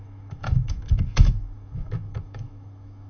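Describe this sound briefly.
Computer keyboard keystrokes: a few scattered clicks.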